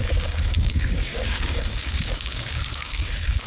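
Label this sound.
water splashing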